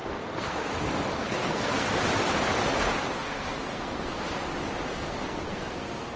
橋仔漁港, Beigan Township - Small fishing port
Sound wave, Small fishing port
Zoom H6 +Rode NT4
馬祖列島 (Lienchiang), 福建省, Mainland - Taiwan Border, 13 October 2014